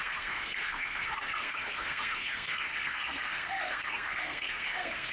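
A large flock of broiler chickens nearing harvest age clucking and peeping together, a dense, continuous chorus of overlapping short calls.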